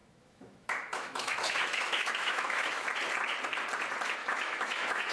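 Audience applauding: after a brief quiet, many hands start clapping suddenly about a second in and carry on at an even level.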